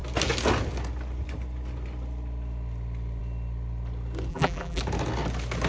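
Excavator engine running steadily while the old wooden barn's boards and timbers crack and snap as the machine pushes into it. The cracking comes in bursts near the start and again about two-thirds of the way through.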